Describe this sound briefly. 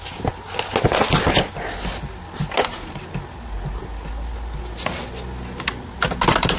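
Typing on a computer keyboard: a few scattered key clicks.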